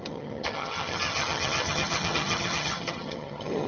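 Isuzu 3AD1 three-cylinder diesel being cranked by its electric starter on a start attempt for a hard-starting engine. A sharp click comes just before the cranking, which begins about half a second in, runs with a fast uneven pulsing for about three seconds and stops shortly before the end.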